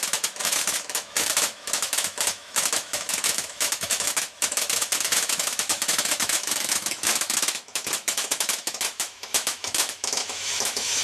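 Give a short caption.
Dancing Red Devil firework fountains burning.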